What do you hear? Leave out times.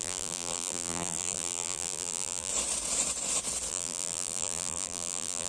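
Clay-pot fountain fireworks (matki anar) spraying sparks: a steady hiss with a fast sputtering flutter, the generator-like sound these 'generator anar' fountains are known for.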